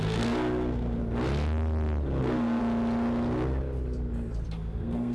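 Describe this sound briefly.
Car engine revving and running under way, its exhaust piped out through a corrugated water hose. It is loud throughout, with the revs rising and falling several times.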